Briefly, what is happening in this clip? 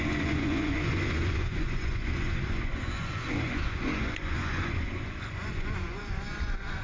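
Honda CRF450 single-cylinder four-stroke motocross engine being ridden hard. It revs up and down in pitch over and over as the rider works the throttle through the gears, with a few brief backings-off.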